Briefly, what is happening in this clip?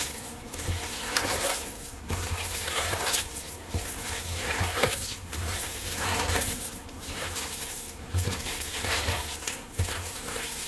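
Hands squishing and kneading raw chicken mince with chopped vegetables in a glass bowl.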